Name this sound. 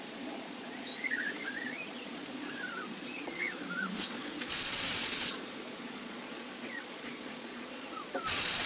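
drill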